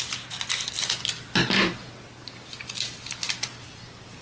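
A tiny plastic bag of diamond-painting drills being opened and handled: a quick run of crinkles and sharp clicks, one louder click near the middle, then a few faint ticks.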